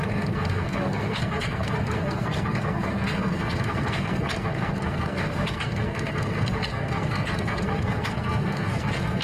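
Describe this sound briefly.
Lanz Locomobil portable steam engine running steadily while driving an electric generator by a flat belt from its flywheel.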